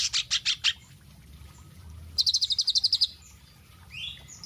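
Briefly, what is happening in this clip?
Several songbirds singing together, a medley of bulbul-type and leafbird songs.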